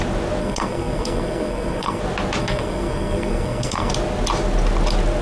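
Computer keyboard keys and mouse buttons clicking now and then, about a dozen irregular clicks, over a faint steady electrical hum.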